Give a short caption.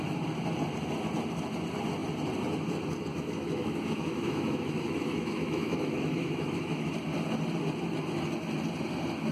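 FedEx #11 Toyota Camry NASCAR race car's V8 engine running steadily and loudly just after being started.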